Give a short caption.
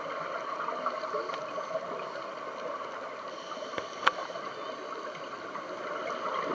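Scuba divers' regulator breathing heard underwater.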